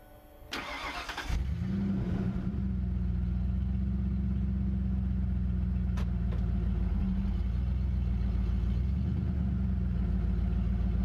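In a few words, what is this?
truck engine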